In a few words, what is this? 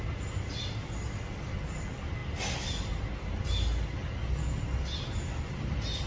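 bird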